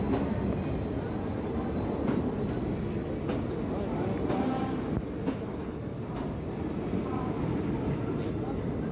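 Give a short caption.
A passenger train hauled by a WDP4D diesel locomotive arrives.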